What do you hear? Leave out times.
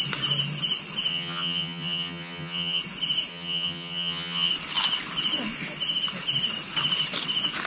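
Night insects chirring without a break: a high, steady chorus over a lower, rapidly pulsing trill.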